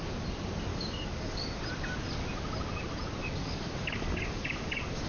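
Open-air ambience: a steady low background rumble, with faint chirps of small songbirds scattered through it and a quick run of about five short bird notes about four seconds in.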